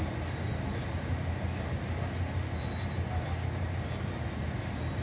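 Cabin noise of a Scania K320C city bus under way: its five-cylinder diesel and drivetrain give a steady low rumble over road noise. A few faint high clicks of the body rattling come about two seconds in.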